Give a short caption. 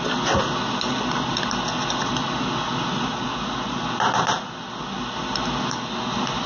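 Metal hand tools and small plastic parts clicking and clattering against each other and the tabletop during hand assembly.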